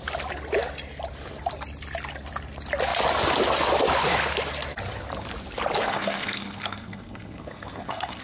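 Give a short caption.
Shallow river water splashing and trickling around a salmon held by hand in the current for release.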